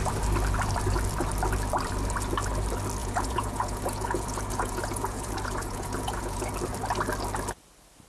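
Aquarium water bubbling and trickling, with many small droplet-like ticks over a steady low hum. It cuts off suddenly near the end.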